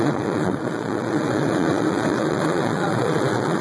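Steady rush of wind and water aboard a catamaran under way, with the boat's engine running underneath.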